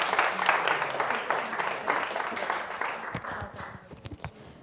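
Audience applauding, the clapping dying away about three to four seconds in, leaving a few scattered claps.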